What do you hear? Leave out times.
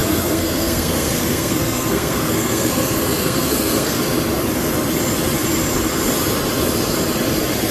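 Jet aircraft engines running steadily: an even rushing roar with a high, constant whine over it.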